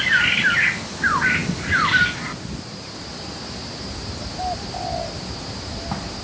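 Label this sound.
birds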